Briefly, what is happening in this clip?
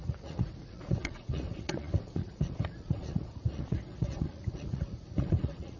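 Footsteps of a hiker walking downhill on a dirt trail.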